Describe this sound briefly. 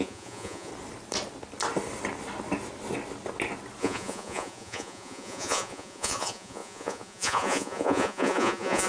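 Close-miked chewing and biting of Oreo ice box cake, with crunching of the cookie layers and many irregular clicky mouth sounds.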